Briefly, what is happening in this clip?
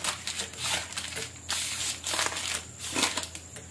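Thin plastic sheet crinkling and rustling under the palms as a soft dough log is rolled back and forth inside it, in quick irregular strokes.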